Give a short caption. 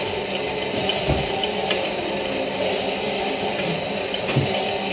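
Cotton wick making machine running steadily, its DC motor and belt drive giving a continuous hum and hiss, with a few low thumps.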